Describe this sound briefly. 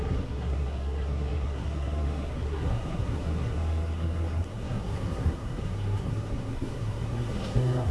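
Airbus A320 jet engines running up to takeoff thrust on the takeoff roll, heard from inside the cockpit: a loud, steady rumble.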